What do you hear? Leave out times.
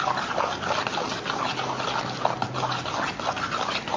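Wooden chopsticks stirring a wet minced-shrimp mixture in a plastic bowl.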